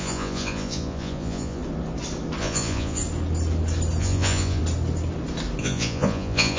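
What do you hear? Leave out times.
Metal fork clinking and scraping against a salad bowl: irregular short, sharp clicks as salad is speared and lifted, with mouth and chewing sounds of eating between them.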